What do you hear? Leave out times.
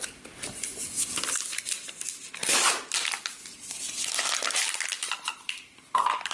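Foil blind-bag packet crinkling as it is handled and opened by hand.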